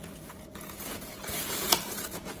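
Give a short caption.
Paper wrapping and jute twine being handled and tied round a bouquet: soft rustles and scattered clicks.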